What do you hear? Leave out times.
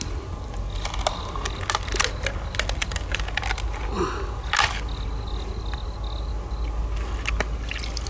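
Knife blade clicking and scraping against large freshwater mussel shells as they are pried open, with scattered sharp knocks and long quieter stretches between them. An insect chirps in short repeated pulses in the background.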